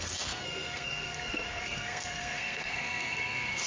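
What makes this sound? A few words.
electric motor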